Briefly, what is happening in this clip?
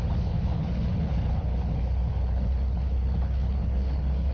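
Volvo 242 rally car's engine heard from inside the cabin, running at low revs as the car rolls slowly: a steady low drone.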